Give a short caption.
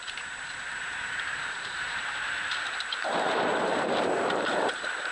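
Wind buffeting the microphone and tyres rolling over a dry dirt singletrack on a mountain-bike descent, with no engine.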